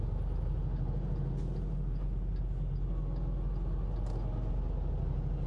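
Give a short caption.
Diesel semi-truck engine and road noise heard from inside the cab while driving, a steady, loud low drone.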